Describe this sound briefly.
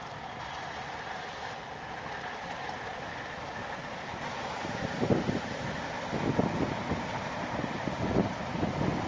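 Heritage diesel locomotive hauling a passenger train past, the rumble of engine and train growing louder as it approaches.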